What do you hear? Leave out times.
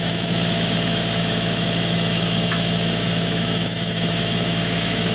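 John Deere 3032E compact tractor's three-cylinder diesel engine running steadily, with a few brief swells in level as the 370B backhoe works.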